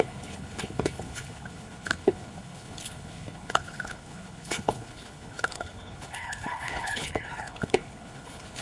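A rooster crows once, about six and a half seconds in, a single call of just over a second, amid scattered sharp clicks and taps.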